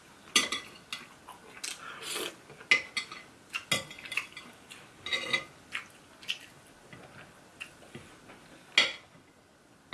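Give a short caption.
Metal chopsticks and a spoon clicking and scraping against a porcelain plate in irregular sharp clicks, with chewing between them.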